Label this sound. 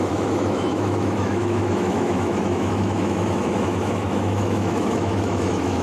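fogging machine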